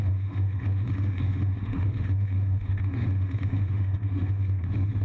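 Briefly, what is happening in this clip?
Steady, loud low rumble of wind buffeting and road vibration picked up by a seat-mounted GoPro Hero 2 on a moving bicycle, with no breaks.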